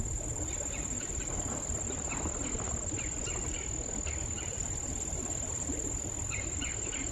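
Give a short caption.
Steady high-pitched insect chorus.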